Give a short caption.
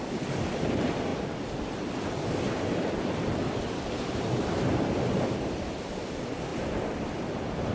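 Wind and choppy sea waves.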